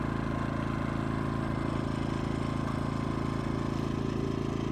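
Pulsar PG2000iS inverter generator running steadily with no load. Its small engine gives an even, unchanging hum.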